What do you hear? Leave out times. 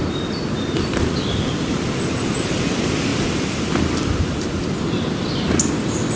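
A flock of small birds in a feeding frenzy, chirping and calling in many short, high notes.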